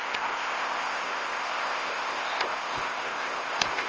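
River water running, a steady even rush, with a few faint high ticks.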